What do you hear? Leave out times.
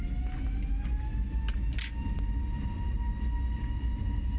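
Airliner's engines spooling up to takeoff power, heard from inside the cabin during the takeoff roll.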